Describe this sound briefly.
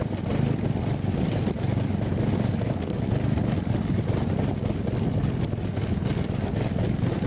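Tecumseh HM100 10 HP single-cylinder four-stroke go-kart engine running through a homemade pipe and muffler exhaust while the kart is driven.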